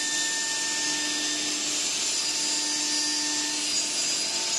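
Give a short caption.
Ruinuo R-1325F-E CNC router running a cutting job on a wood panel, with its spindle and dust extraction making a steady loud rush.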